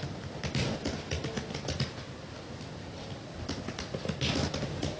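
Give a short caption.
Laptop keyboard keys clicking faintly in quick, irregular typing.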